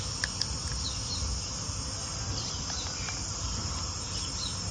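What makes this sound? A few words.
insects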